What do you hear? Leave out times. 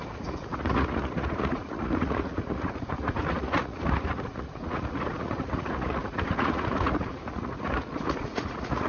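Wind buffeting the microphone over the rumble and clatter of a narrow-gauge White Pass & Yukon Route passenger train rolling along the rails, heard from the open side of a car.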